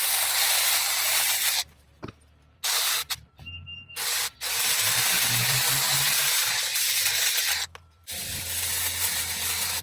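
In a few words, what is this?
hedge trimmer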